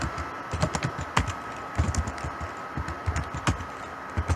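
Computer keyboard keystrokes: irregular typing in short runs of clicks with brief pauses between them.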